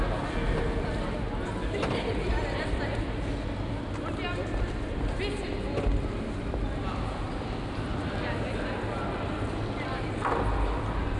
Bielefeld, main station hall anbience. my train from Cologne to Berlin was cancelled due to a failure, so i took the chance to have a short break at this city, where i've never been before, but have passed 1000 times.
(tech note: Olympus LS5, OKM2+A3, binaural)
Bielefeld, Germany, 20 April 2012, 18:20